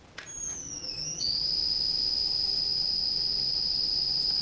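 The Mastodon coring machine's electric motor, run through a frequency inverter, is switched on with a click and starts up: a high-pitched inverter whine that glides down for about a second, then holds steady over a faint motor hum, shifting and dropping in level near the end.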